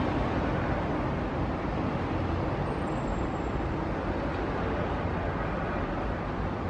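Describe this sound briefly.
Nankai 8300 series electric train running slowly toward the platform, a steady rumble of its wheels and running gear on the rails.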